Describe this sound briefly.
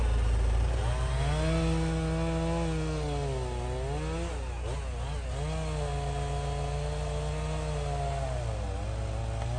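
Chainsaw cutting through a fallen pine trunk, its engine pitch dropping as the chain bogs in the cut and rising again as it revs back up, over and over.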